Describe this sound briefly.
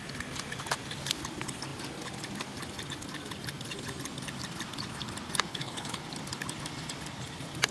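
French bulldog lapping water from the trough of a portable water bottle, with a few sharp clicks scattered through.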